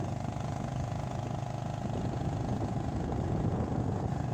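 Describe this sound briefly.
Small motorcycle engine running steadily while riding along a road.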